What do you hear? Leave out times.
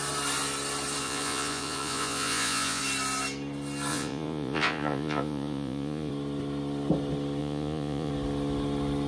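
Surface planer running with a steady hum while a wooden plank is fed across its cutter block.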